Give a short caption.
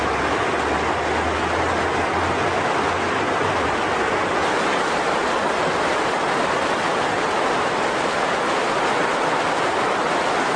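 Fast mountain river rushing over whitewater rapids: a steady, unbroken rush of water.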